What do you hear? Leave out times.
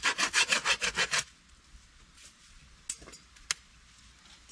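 Hand saw cutting wood.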